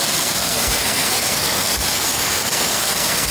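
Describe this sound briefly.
Small waterfall pouring over a rock ledge into a pool: a steady, dense rush of falling and splashing water.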